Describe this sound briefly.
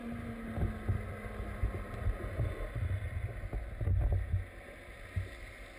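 Knocks and thuds from the camera housing being handled against the boat.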